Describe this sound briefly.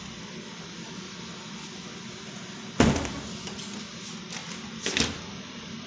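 A few sharp knocks, about three clear ones.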